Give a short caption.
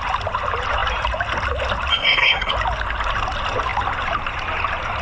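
Steady rush of running water.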